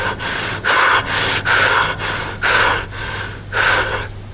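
A man panting hard, short noisy breaths in and out about two a second, growing fainter and sparser near the end.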